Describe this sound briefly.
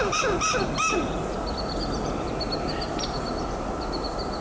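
Western gray squirrel giving alarm calls.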